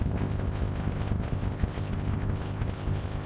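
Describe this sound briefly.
A car at speed, engine and heavy wind noise on the microphone making a loud, steady rush.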